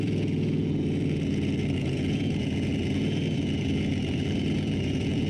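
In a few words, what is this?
tractor engine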